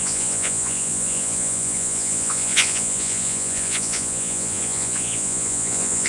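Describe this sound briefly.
Steady high-pitched drone of insects, with a few brief sharp clicks over it.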